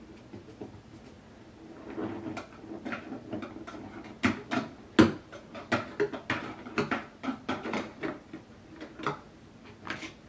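A cat crunching dry kibble: a run of irregular sharp crunches and clicks that starts about two seconds in, is loudest near the middle and thins out near the end.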